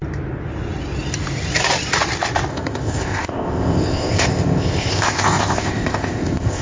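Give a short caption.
Cheap battery-powered New Bright toy RC buggy driving over rough concrete pavement: a steady rolling rattle of its plastic wheels and electric motor, with a few sharp knocks and scrapes as it bumps over cracks and edges.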